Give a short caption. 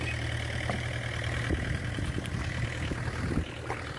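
Farm tractor's diesel engine running steadily under load as it pulls on a tow chain.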